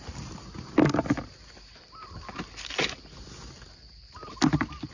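Hard wild almond (Irvingia malayana) fruits dropped into a plastic bucket: two loud knocks, about a second in and near the end, and a lighter one in between.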